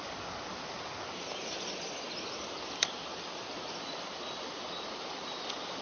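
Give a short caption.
Creek water running steadily over a shallow, rocky riffle.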